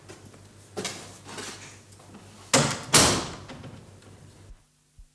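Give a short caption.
A door being opened and shut: a series of knocks and bangs.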